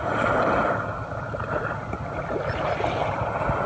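Small waves lapping at the shoreline, a steady watery rushing.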